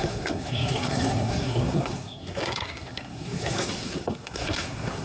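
Handling noise on a small fishing boat: scattered knocks and clicks as a just-caught crappie is landed and taken in hand. Under them a low hum fades after about two seconds.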